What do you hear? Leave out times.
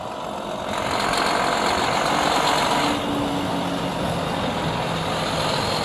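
Volvo semi-truck with a race-car transporter trailer driving past at low speed.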